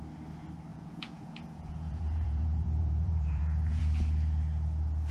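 Low, steady drone of a distant engine, most likely a motor vehicle, swelling about one and a half seconds in and easing off near the end, with a few brief scuffs.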